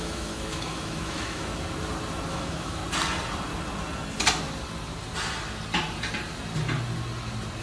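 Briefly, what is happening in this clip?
A disinfectant sprayer hissing in short bursts over a steady low hum.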